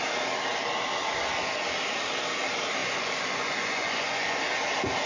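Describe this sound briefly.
Handheld hair dryer blowing steadily, drying a freshly brushed-on gloss clear coat on a painted ceramic piece.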